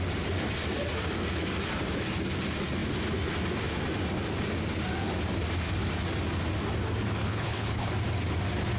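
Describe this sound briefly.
Loaded freight train rolling close by: covered hopper cars clattering over the rails.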